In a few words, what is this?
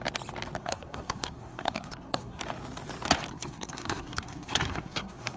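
paper bag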